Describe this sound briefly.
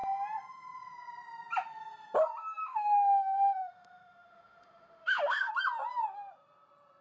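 A dog howling along with a fire truck's wailing siren. About eight loud howls, each starting abruptly and sliding down in pitch, over a fainter siren tone that slowly rises and falls throughout.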